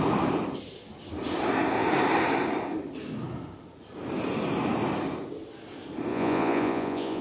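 A woman's slow, deep breathing held during a stretch, heard as four long breaths of about a second each with short pauses between them.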